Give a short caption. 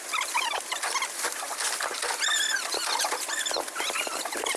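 Dry sugarcane stalks cracking and rustling as bundles are dropped onto a trolley and trodden on, with short high chirping calls in the background.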